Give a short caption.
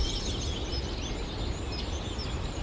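Birds chirping and singing in repeated trilling phrases that come and go in bouts, over a steady low rumble.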